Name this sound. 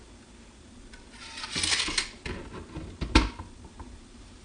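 ultrasonic cleaner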